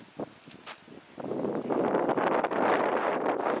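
Wind buffeting the camera microphone: a loud, even rushing noise that sets in about one and a half seconds in, after a couple of faint clicks.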